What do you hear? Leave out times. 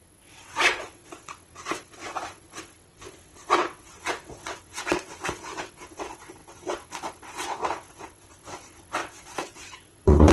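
Hands handling a plush minky fabric pouch, pushing its lining inside: soft, scattered rustling and brushing of the fabric.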